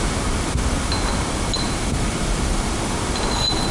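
A few faint, sharp clicks of steel parts of a CUSCO type-RS mechanical limited-slip differential being handled and fitted back together by hand, over low room tone.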